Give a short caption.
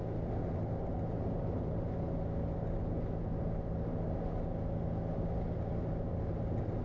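Car driving steadily at highway speed, heard from inside the cabin: an even rumble of tyres and engine with a steady low hum.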